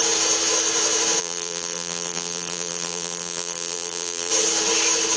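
Bench drill press motor running steadily with a whine while its bit drills a 6 mm hole through a small piece of aluminium angle.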